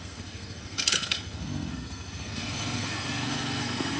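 A small engine running steadily in the background, with a short metallic clink about a second in.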